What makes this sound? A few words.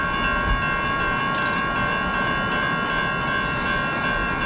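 crossing bell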